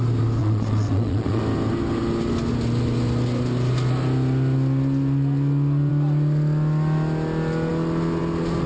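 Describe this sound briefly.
Peugeot 106 Rally N2's four-cylinder engine at rally stage pace, heard from inside the cabin.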